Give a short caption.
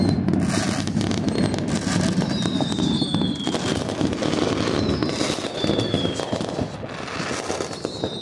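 Aerial fireworks going off continuously: dense crackling and popping with repeated hissing bursts.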